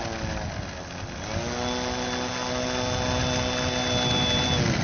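Radio-controlled model plane's motor and propeller running as it taxis on the ground: the pitch dips, climbs back to a steady level about one and a half seconds in, and winds down near the end as the throttle comes off. A thin high whine runs along with it.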